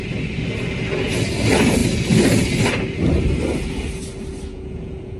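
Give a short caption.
Water spray pelting the windshield and body of a car in an automatic tunnel car wash, heard from inside the car over a steady low rumble and hum.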